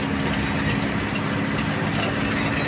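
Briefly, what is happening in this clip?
Steady low engine hum and road noise inside the cabin of a moving bus on the highway.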